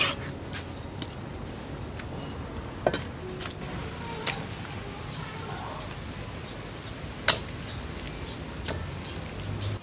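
A cleaver knocking on a round wooden chopping block as raw pork is sliced: about six sharp, isolated knocks, irregularly spaced one to three seconds apart.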